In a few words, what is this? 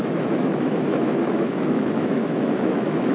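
aircraft engine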